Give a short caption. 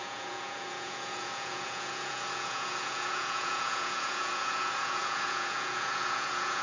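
Hyd-Mech S20A automatic bandsaw running, a steady motor hum with the blade driving.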